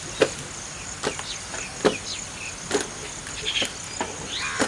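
Outdoor ambience of a steady insect drone with a few short chirps, over which a sharp knock repeats at an even pace, about once a second, six times in all.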